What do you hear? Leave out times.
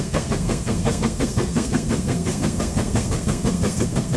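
Steam locomotive running along the line, heard close alongside the engine: a fast, even rhythm of exhaust beats over a constant hiss of steam.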